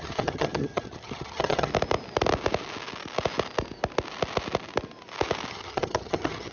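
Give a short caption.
Fireworks display: aerial shells and multi-shot cakes going off. A few separate bangs and two short falling whistles come first.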